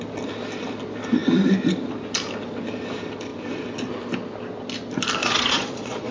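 Close-up eating sounds of crispy fried chicken: faint chewing, a sharp click, then a louder crunch of the breaded skin being bitten about five seconds in.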